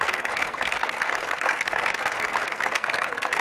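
A crowd applauding, with dense, loud clapping that starts suddenly right after a brief silence.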